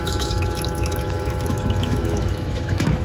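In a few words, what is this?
ice maker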